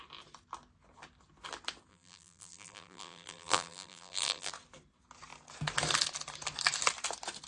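Hands opening a Smiski blind box: the small cardboard box is torn open and the foil packet inside crinkles and tears in irregular crackles. The crinkling is densest about five and a half seconds in.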